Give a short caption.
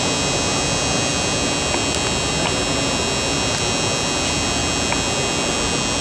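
Steady electrical hum with a high, even whine, and a few faint ticks scattered through it.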